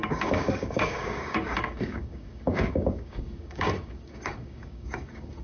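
Hands smoothing and pressing adhesive wood-grain contact paper down onto a tree collar: faint, irregular rubbing and small ticks, a few sharper ones past the middle.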